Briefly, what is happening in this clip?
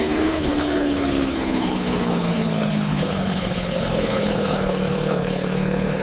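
Sport motorcycle's engine running under way.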